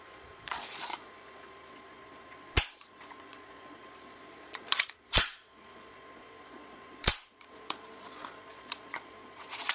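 Metal slide and action of a CO2 airsoft Desert Eagle pistol being worked by hand: four sharp metallic clacks about two to three seconds apart, with a short sliding rasp about half a second in and smaller clicks between.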